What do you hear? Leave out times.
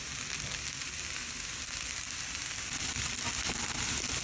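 Shrimp fried rice sizzling in a hot pan: a steady hiss with fine crackles.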